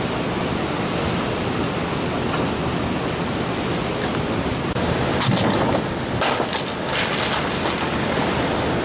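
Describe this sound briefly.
Hurricane eyewall wind and heavy wind-driven rain, heard from inside a vehicle: a loud, steady rush that swells in gusts.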